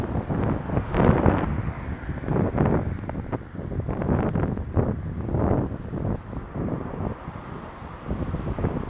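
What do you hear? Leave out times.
Wind buffeting a moving rider's camera microphone in uneven gusts, over the noise of road traffic as a car passes close by.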